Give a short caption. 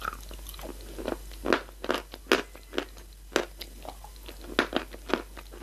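Close-miked crunching and chewing of crumbled chalk and clay-chalk pieces.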